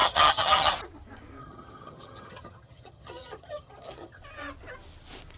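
Domestic geese honking loudly in a harsh burst that stops about half a second in, then quieter scattered clucks and calls from chickens in a mixed poultry flock.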